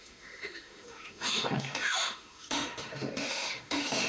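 A person eating noodles: two loud slurps about one and a half seconds in, then a fork and spoon clinking and scraping against a steel plate.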